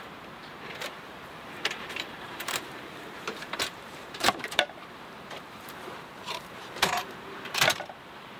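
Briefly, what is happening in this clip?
Van rear door and storage drawers being handled.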